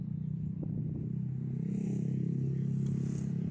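A road vehicle's engine running close by with a steady low hum, growing a little louder toward the end as it passes.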